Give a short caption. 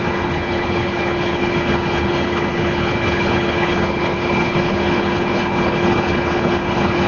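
Aircraft engine running steadily in flight, heard from inside the cabin: a constant drone with several fixed steady tones over a wide rushing noise.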